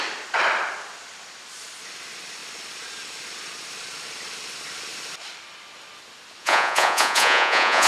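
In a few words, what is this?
nail gun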